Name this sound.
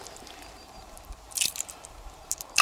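water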